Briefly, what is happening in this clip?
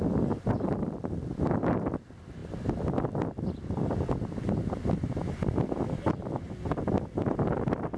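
Wind buffeting the camera microphone.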